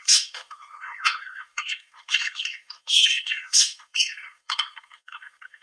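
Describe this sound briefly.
Budgerigars chattering: a busy run of short, high chirps and warbling notes, with a couple of brief pauses.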